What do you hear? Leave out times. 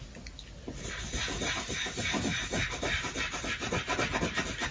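Felt-tip marker scribbling on paper.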